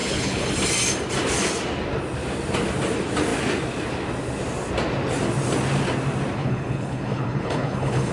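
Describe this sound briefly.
An R142 subway train pulls into the station alongside the platform, its wheels clattering and squealing on the rails. A steady hum comes up in the later part as it slows toward a stop.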